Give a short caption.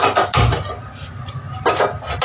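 Clatter and sharp clicks of a metal karahi being settled on a steel gas stove and the burner knob being turned.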